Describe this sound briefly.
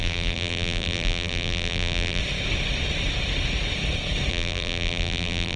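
Steady wind rush over a helmet-mounted GoPro's microphone while riding at road speed, with the Kawasaki Versys 650's parallel-twin engine running evenly underneath.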